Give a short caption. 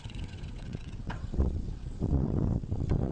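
Mountain bike rolling fast down a dirt singletrack: wind rumbling across the rider-mounted camera microphone and tyres on dirt.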